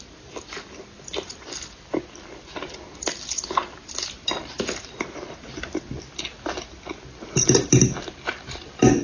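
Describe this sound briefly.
Close-miked eating: a person chewing a mouthful of spaghetti, with small wet mouth clicks throughout.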